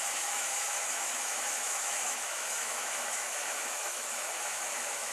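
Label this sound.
faucet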